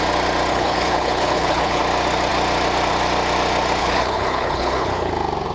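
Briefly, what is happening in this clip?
Honda GX390 single-cylinder petrol engine running steadily, driving a pressure washer's belt-driven pump.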